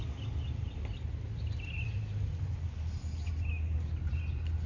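Outdoor street ambience: a steady low rumble with small birds chirping several times.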